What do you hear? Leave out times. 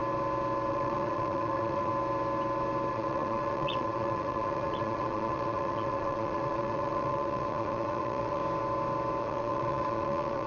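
Steady electrical hum of an egg incubator, with a few brief high peeps from a chick pipping inside its egg.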